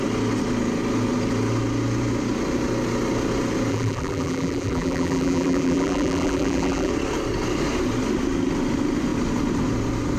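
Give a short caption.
Zongshen RX3 motorcycle's single-cylinder engine running at low revs as the bike rides slowly, its note rising and falling with the throttle, over a steady hiss of wind and road noise.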